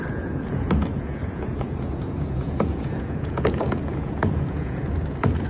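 Battery-powered robotic toy fish flicking its tail in a plastic tub of water: irregular light clicks and taps, with a thin high buzz from its small motor at the start and again near the end.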